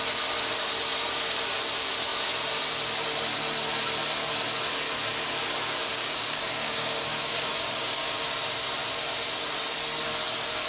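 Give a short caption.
Multirotor drone's electric motors and propellers running at a steady hover speed.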